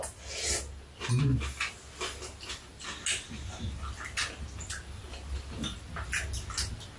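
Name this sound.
cutlery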